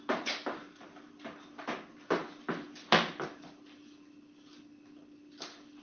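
Sneaker footfalls thudding on a hardwood floor during jogging and dancing steps, about three a second, the loudest about two and a half seconds in, then a quiet stretch with two more steps near the end. A steady hum sits underneath.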